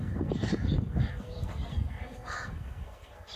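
A few harsh crow caws over a loud, gusty low rumble of wind on the microphone that comes in suddenly just after the start.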